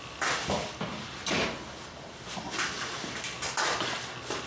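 Handling noise as a bicycle wheel is set aside and a sprung saddle is picked up: about half a dozen short, irregular knocks and scrapes, the loudest about one and a half seconds in.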